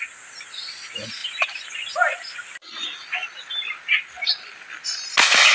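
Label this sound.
birds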